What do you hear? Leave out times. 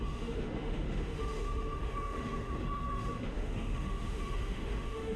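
Rail depot shunting sounds: a steady whine over a low hum from the rail vehicles.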